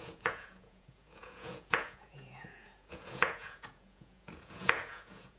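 Kitchen knife chopping through a raw carrot onto a wooden cutting board: four sharp chops, about a second and a half apart.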